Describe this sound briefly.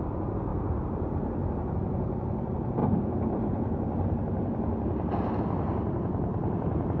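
An engine running steadily with a low hum, with indistinct voices now and then.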